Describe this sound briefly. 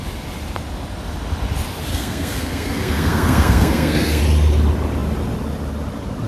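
A van driving past close by on the street.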